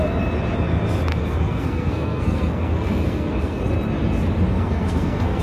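Steady outdoor city background: a low, even rumble of traffic.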